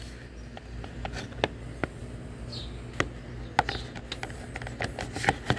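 Scattered light clicks and taps of a hard-plastic roof-rack crossbar foot being handled and pressed into place on the car roof, coming more often towards the end.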